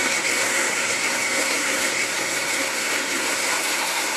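Bandsaw with a coarse 4 TPI skip blade running steadily while cutting a joint into a green oak beam.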